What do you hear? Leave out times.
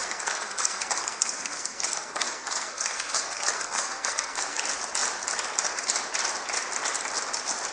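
Audience applauding.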